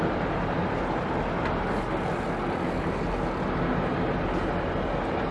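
Sport-fishing boat's engine running steadily, a low hum under a constant rush of wind and water.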